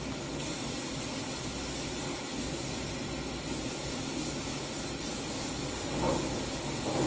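Steady low hiss of background noise, with no distinct event standing out.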